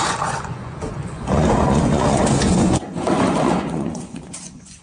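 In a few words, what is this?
toy truck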